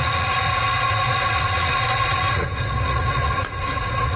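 Electric motor of a cable-driven shooting-range target carrier running steadily, a fixed whine over a low hum. A sharp click comes about three and a half seconds in.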